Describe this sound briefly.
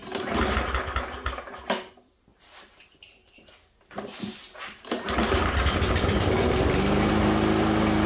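Walk-behind push mower's small engine being recoil-started.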